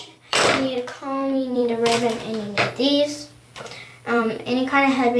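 A young girl's voice talking in drawn-out, unclear phrases, with a short sharp hiss-like burst about half a second in.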